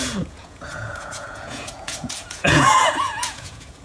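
Sleeved playing cards rustling as a stack is handled, then a short, loud non-word vocal sound from a player, cough-like with a wavering pitch, about two and a half seconds in.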